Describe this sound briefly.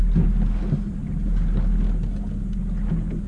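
Four-stroke outboard motor running steadily at low trolling speed, a constant low hum, with wind buffeting the microphone.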